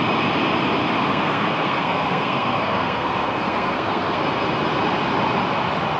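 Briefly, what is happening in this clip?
Airbus A321neo's Pratt & Whitney PW1100G geared turbofan engines running at taxi power.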